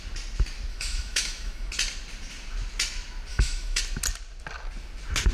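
Irregular sharp pops of paintball markers firing during a game, about a dozen, with the loudest few close together near the end.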